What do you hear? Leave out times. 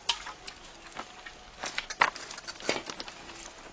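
Irregular clicks and clattering knocks: footsteps on loose river stones and a bowl knocking as it is filled and carried.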